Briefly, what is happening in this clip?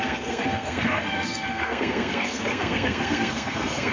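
An EMU local train and an express train passing close by at speed.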